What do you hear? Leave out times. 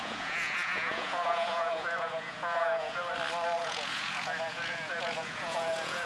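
Motocross bikes racing past in waves, their engines rising and falling as each one passes, under a race commentator's voice over the public-address loudspeakers.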